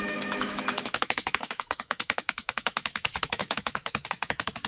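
A blue masked lovebird working paper with its beak: a rapid, even run of dry clicks like a ratchet.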